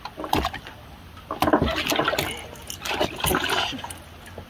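Water splashing in two short spells, about one and a half seconds in and again near three seconds, with a few sharp knocks in between.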